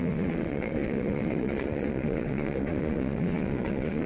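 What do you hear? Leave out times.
Passenger train coaches running along the track: steel wheels rolling on the rails with a steady rumble and irregular clicks over the rail joints, heard from aboard the train.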